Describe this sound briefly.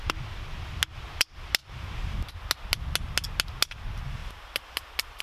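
Hatchet splitting dry wood into kindling against a rock.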